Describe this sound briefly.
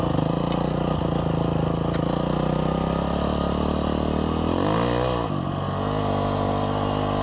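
Honda CRF250X dirt bike's single-cylinder four-stroke engine running under load along a trail, revving up and down with the throttle.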